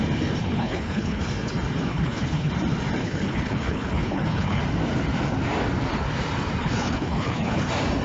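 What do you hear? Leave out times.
Intermodal freight train of pocket wagons loaded with road semitrailers rolling past, a steady loud rumble and clatter of wagon wheels on the rails.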